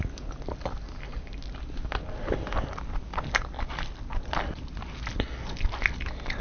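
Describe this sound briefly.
Close-miked chewing and biting of a person eating fried rice and chicken by hand, with many short mouth clicks all the way through.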